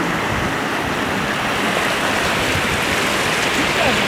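Shallow rocky mountain stream running over stones: a steady, continuous rush of water.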